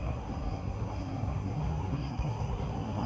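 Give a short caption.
Insects chirping in a steady, evenly repeating pulse over outdoor background noise.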